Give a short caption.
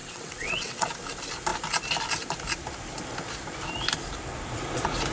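Utensil stirring pancake batter in a plastic container: repeated light clicks and scraping against its sides, over a low steady rumble, with three short rising chirps.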